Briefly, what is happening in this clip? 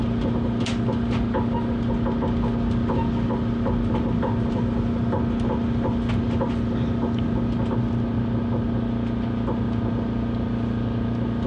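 Chiba Urban Monorail suspended train running along its overhead track, heard from inside the car: a steady running rumble with a low drive hum.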